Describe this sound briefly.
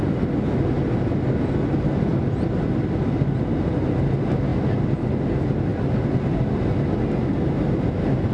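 Cabin noise in a Boeing 737-800 heard from a window seat over the wing through final approach and onto the runway: a steady rumble of CFM56 engines and rushing air.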